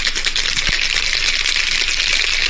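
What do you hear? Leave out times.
A cocktail shaker being shaken hard and fast, ice rattling against the metal in a steady, rapid rattle.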